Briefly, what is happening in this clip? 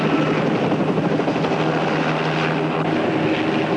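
Steady engine noise with several held pitched hums.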